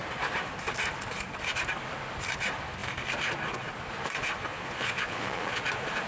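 Kitchen knife knocking on a cutting board as garlic and green vegetables are sliced, in irregular quick clusters of knocks.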